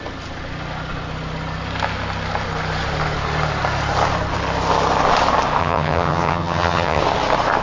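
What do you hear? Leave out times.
Car engine running at low speed as the car drives slowly in and pulls up, with tyre noise on the dirt.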